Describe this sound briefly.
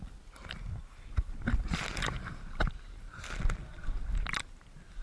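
Muffled underwater gurgling and bubbling picked up by a GoPro in its housing as a swimmer passes through a flooded sea-cave tunnel.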